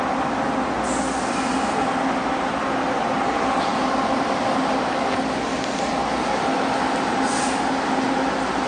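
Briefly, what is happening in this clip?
DRC1000 diesel multiple unit running steadily at the platform, a constant engine drone that grows slightly louder.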